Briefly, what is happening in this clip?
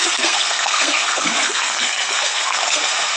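A small stream running and trickling steadily.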